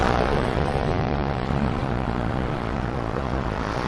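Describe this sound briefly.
Street traffic noise.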